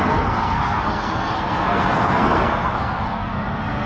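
Steady motorway traffic noise: tyres and engines of lorries and cars going past on the M20, swelling slightly about halfway through.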